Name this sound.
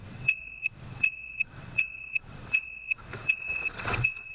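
drone beeper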